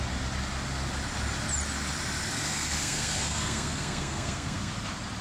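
Miniature railway train running steadily, a continuous low rumble of the locomotive and wheels on the track.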